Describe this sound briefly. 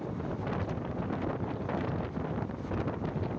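Heavy wind buffeting a microphone held out of the open door of a moving passenger train, over the steady rumble of the coach running along the track.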